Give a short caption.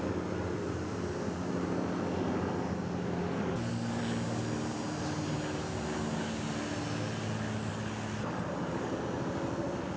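Steady hum of idling vehicle engines with low droning tones, changing abruptly several times.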